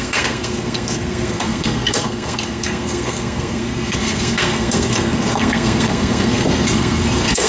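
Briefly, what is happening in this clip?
Light clicks and taps of multimeter test probes being set on the relay terminals of a GE electric range's control board, with a sharper click of the bake relay switching the bake element on. A faint steady hum runs underneath.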